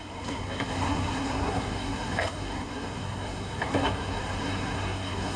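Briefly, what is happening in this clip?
Korean SH43HD hydraulic rock breaker on a JCB backhoe hammering its chisel into rock in rapid, even blows.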